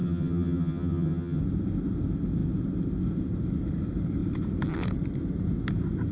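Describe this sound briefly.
Jet airliner's engines spooling up to takeoff thrust, heard from inside the cabin, with the takeoff roll under way.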